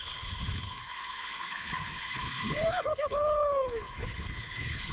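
Zip-line trolley pulleys running fast along the steel cable with a steady whine, over wind rushing on the microphone. About three seconds in, the rider lets out a long wavering whoop that rises and then falls away.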